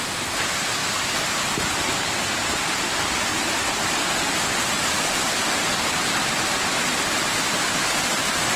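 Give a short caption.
Steady rush of a mountain stream running through a gorge, with a few faint knocks now and then.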